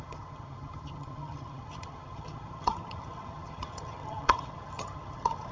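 Pickleball paddles hitting the plastic ball: a scatter of sharp pops, the loudest about three and four and a half seconds in, with fainter ones from other courts, over a steady low rumble.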